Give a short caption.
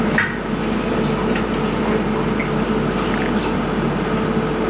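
Steady hum of kitchen ventilation.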